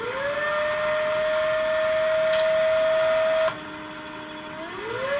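Stepper motor of an SP-668 UHF antenna filter driving the variable-capacitor shaft through its gear train, setting a new filter frequency. Its whine rises in pitch as it speeds up in the first half-second and holds steady. Just before four seconds it drops lower and quieter, then rises again and stops near the end.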